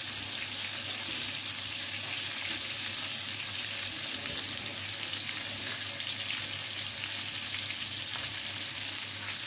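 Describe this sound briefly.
Chicken pieces sizzling as they fry in hot oil in a pan, with a steady low hum underneath.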